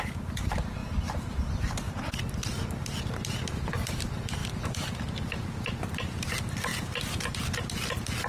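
Irregular sharp clicks and light taps of vegetables being prepared by hand, growing busier from about three and a half seconds in, over a low steady rumble.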